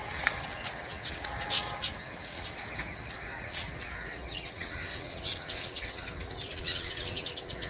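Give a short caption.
Baya weaver colony chattering in rapid runs of chips.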